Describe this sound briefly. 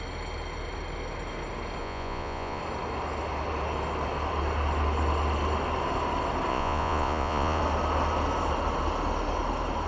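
SNCF BB 67400 diesel locomotive's SEMT Pielstick V16 engine running with a deep drone as the locomotive pulls slowly past.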